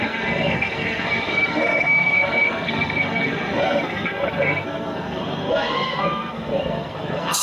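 AWEA LP4021 bridge-type CNC vertical machining center running, with a steady high whine over machine and shop noise; the whine stops about four and a half seconds in.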